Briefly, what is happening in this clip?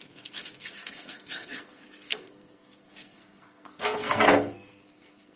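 Metal clinks and knocks of tooling being handled.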